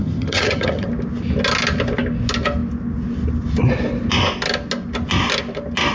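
Hand ratchet clicking in short runs of ticks as a loosened oil drain plug is backed out of the oil pan, with a quicker run of clicks near the end.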